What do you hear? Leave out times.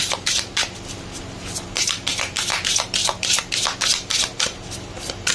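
A deck of large oracle cards shuffled by hand, passed from hand to hand, the cards slapping and riffling together in quick runs of clicks.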